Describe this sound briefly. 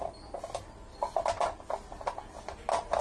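Irregular clicks and light knocks of a circuit board and its cables being handled and turned over inside an opened plastic drum-pad case, in a few short clusters.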